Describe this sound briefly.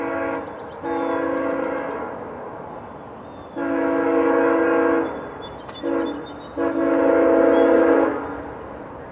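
Horn of VIA Rail GE P42DC locomotive 905 on an approaching passenger train, blown as a series of long blasts of several notes at once, with a few short ones among them, each louder than the last as the train comes closer.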